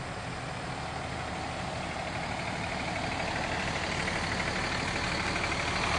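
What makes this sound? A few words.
truck engine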